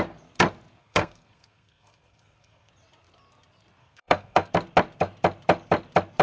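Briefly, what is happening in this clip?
Meat cleaver cutting garlic on a thick wooden chopping board. First come two groups of about six separate knocks.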